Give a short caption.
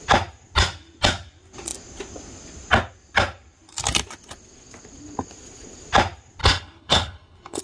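Sharp chopping strokes at an irregular pace, some in quick runs of three or four.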